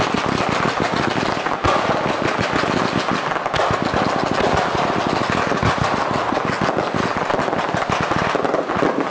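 Professional firework display at full barrage: shell bursts and crackling go off in rapid, unbroken succession. About nine seconds in, the deep bangs thin out and dense crackle goes on.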